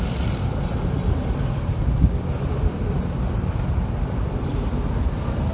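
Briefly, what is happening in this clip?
Steady low rumble of street traffic, mixed with wind buffeting the microphone.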